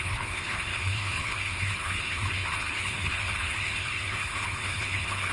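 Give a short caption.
Steady wind rush on the microphone and road noise of a Kawasaki ZX-6R sport bike cruising at freeway speed, with the bike's inline-four engine a faint steady hum underneath.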